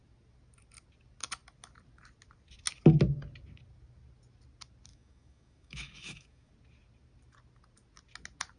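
Small metallic clicks and ticks of tiny screws being handled and started into a Spyderco Para 3 folding knife's handle scales with a precision screwdriver, with a cluster of quick clicks near the end. A single dull knock about two and a half seconds in and a short rustle about five and a half seconds in.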